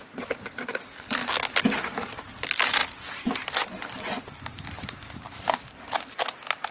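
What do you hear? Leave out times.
Fresh banana leaf crinkling and rustling in irregular crackles as hands fold it over and over into a flat parcel.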